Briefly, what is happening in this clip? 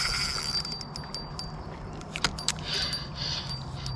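Spinning reel working while a hooked catfish fights: ratcheting clicks of the reel, with two stretches of buzzing as the drag gives line. A faint steady high tone runs underneath.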